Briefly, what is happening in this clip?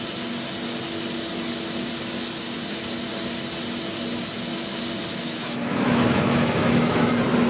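Homag CNC router running, with a steady high hiss over a few faint steady hums.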